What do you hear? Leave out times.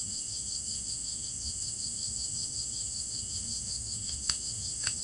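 Night insects chirping in a high, rapid, evenly pulsing trill that stops briefly a few times, over a steady higher hiss, with a few faint clicks.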